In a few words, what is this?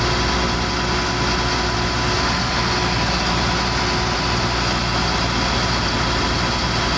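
diesel engine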